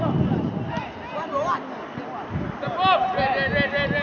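Several voices shouting and calling across an outdoor football pitch, overlapping, with the loudest shouts about three seconds in.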